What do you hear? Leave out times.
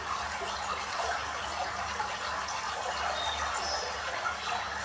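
Steady trickling, running-water sound with small drip-like blips scattered through it, over a faint low hum.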